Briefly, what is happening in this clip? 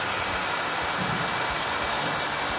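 Electric heat gun blowing steadily, shrinking a heat-and-glue sealed butt connector over a crimped wire splice.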